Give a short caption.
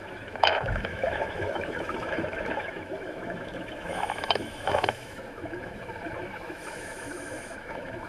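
Scuba divers breathing through regulators, heard underwater: a steady wash of water noise.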